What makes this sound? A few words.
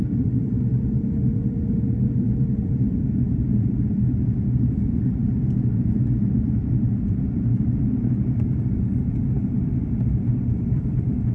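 airliner cabin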